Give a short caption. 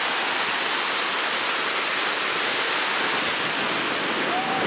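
Pacific surf breaking and washing through in white water: a steady, loud rush of waves.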